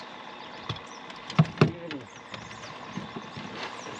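A few sharp knocks and thumps in an aluminium fishing boat while a freshly landed largemouth bass is handled, the loudest two close together about halfway through. Birds chirp throughout.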